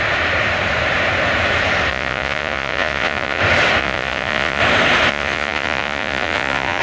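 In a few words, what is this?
freight train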